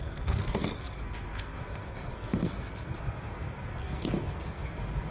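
Plastic cruiser skateboard rolling on soft wheels over concrete, a steady low rumble, with a few sharp knocks from the board, the loudest about two and a half seconds in.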